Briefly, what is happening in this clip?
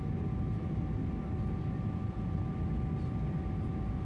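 Steady cabin noise inside a Boeing 777-300ER descending on approach with its landing gear down: a low rumble of airflow and engines, with two steady hum tones that come and go.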